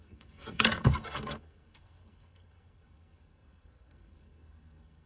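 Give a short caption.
Handling noises at a workbench.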